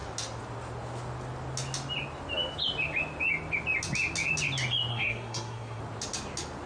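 A bird chirping: a quick run of about a dozen short, high notes in the middle, with sharp ticks scattered before and after and a faint low hum underneath.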